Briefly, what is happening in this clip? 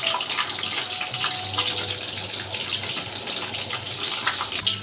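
Hot oil sizzling in a wok as stuffed bitter gourd rings and tofu pieces deep-fry, a dense hiss full of fine crackles.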